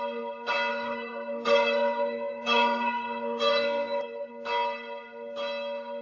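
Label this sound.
church bell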